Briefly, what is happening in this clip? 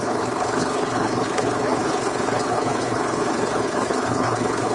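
A 16 mm film projector running with an even mechanical whirr and a steady hum that does not change.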